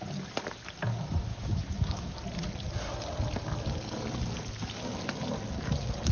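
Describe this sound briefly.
Water poured from watering cans onto a hot iron tyre on a wooden wheel, hissing and sizzling with scattered crackles as the iron is quenched and shrinks tight onto the wheel.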